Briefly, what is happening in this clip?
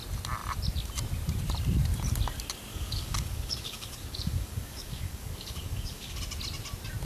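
Gusty wind buffeting the microphone, with many short high bird chirps scattered throughout.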